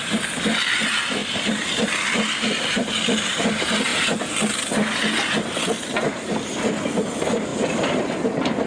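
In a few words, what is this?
steam train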